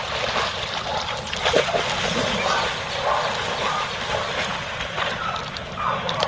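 Dogs wading and swimming through pond water, the water splashing and sloshing steadily around them.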